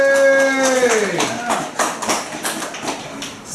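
A voice holds a long note, then slides down in pitch about a second in. It is followed by a quick, irregular run of sharp percussive hits for the next two seconds.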